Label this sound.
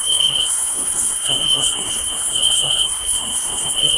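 cricket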